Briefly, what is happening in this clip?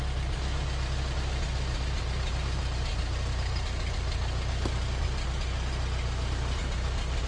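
Ford 9N tractor's four-cylinder flathead engine running steadily at low speed.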